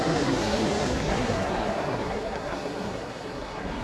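Sea surf washing and foaming over flat shore rocks, with wind buffeting the microphone; it eases slightly about three seconds in.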